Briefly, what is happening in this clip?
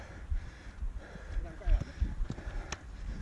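Body-worn camera on a player running on artificial turf: heavy low rumble of movement and wind, with sharp knocks of feet and ball and distant shouts from other players.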